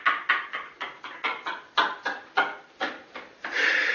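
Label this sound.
laughter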